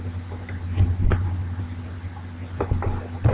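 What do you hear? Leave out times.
Keystrokes on a computer keyboard: scattered clicks.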